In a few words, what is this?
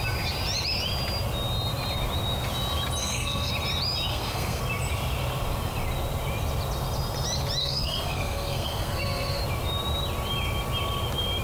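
turkey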